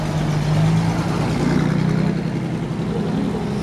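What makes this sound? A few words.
car engine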